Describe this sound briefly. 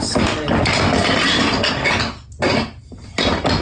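Wooden toy railway track pieces clattering and knocking against each other and a plastic storage bin as hands rummage through it.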